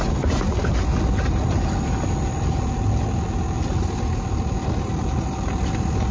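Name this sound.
knocking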